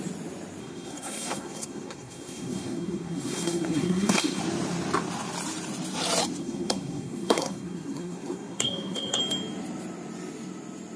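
A plastic storage jar and a steel concrete hole saw being handled: scattered clicks and knocks of the plastic jar and its lid, a short scrape as the hole saw slides out, then a few light metallic clinks with a brief ring near the end. A steady low hum runs underneath.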